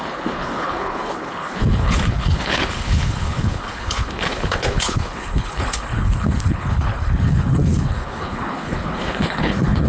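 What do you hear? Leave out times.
Footsteps and a few sharp clicks of handling as the mains charging connection is made.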